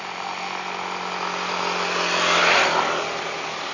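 A motor vehicle passing close by: its engine hum grows louder, is loudest just under three seconds in, and drops in pitch as it goes past.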